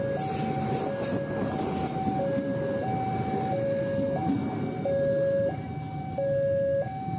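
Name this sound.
level crossing alarm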